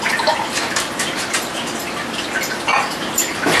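Thick, creamy liqueur poured from a glass mason jar into a glass tumbler: faint trickling and small drips, with a couple of light knocks near the end.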